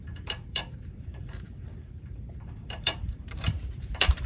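Scattered metallic clicks and taps from hands working on a manual pallet jack's hydraulic pump unit while its release adjustment is tightened, ending in a cluster of clicks and a louder knock near the end.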